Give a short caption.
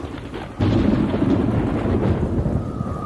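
Thunderstorm.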